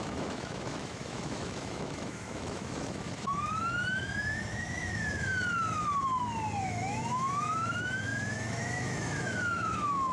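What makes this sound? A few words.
siren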